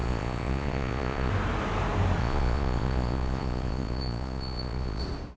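Steady street traffic noise with a low rumble, swelling a little about two seconds in, then cutting off abruptly near the end.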